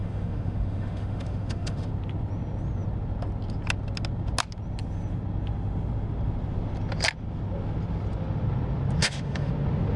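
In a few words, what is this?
truck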